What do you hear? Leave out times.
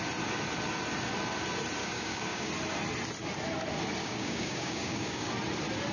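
Yamato flatlock industrial sewing machine running steadily as it stitches a T-shirt bottom hem, mixed with the constant hum of other machines around it.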